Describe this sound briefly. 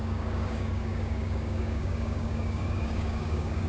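Volvo B7TL double-decker bus's seven-litre six-cylinder diesel engine working hard at a steady cruise, a loud, even, low drone heard from inside the passenger saloon.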